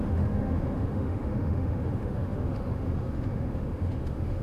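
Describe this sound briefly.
Road and tyre noise inside the cabin of a moving Chrysler Pacifica minivan, a steady low rumble.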